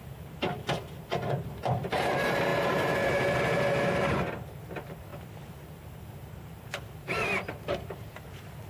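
Scattered clicks and knocks, then a small electric motor whirs steadily for about two seconds and stops. A few more clicks and a short squeak follow.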